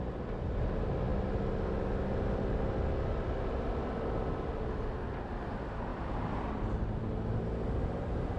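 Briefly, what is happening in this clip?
A car being driven on a road: a steady low rumble of road and tyre noise, with the engine note climbing, dropping back and climbing again.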